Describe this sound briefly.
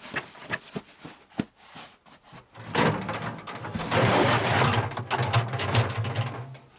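Wooden knocks, clatters and scrapes of boards being handled and fitted into a wooden shelf unit, in short bursts with pauses between them.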